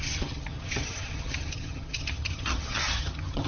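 Light clicks and short rustles of square diamond-painting drills being handled in a plastic drill tray, with a sharper click near the end.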